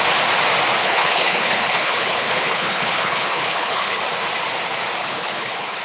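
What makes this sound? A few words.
rain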